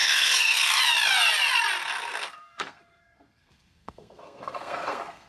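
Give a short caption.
Handheld circular saw cutting 2x6 lumber.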